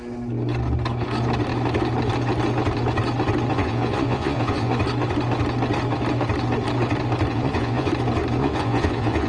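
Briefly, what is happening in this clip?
Electric sewing machine stitching binding down with an appliqué blanket stitch.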